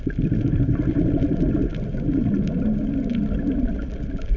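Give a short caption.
A scuba diver's regulator heard underwater.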